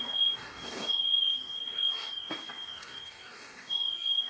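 Kitchen smoke alarm sounding: one shrill, steady high tone that keeps going with only brief breaks and drops out for under half a second about three seconds in. Faint kitchen clatter underneath, with one sharp knock about halfway.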